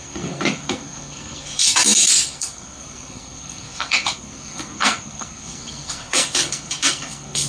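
Light clicks and clatter of small tools and parts being handled on a workbench, with a louder rattling cluster about one and a half seconds in and single sharp clicks scattered after it.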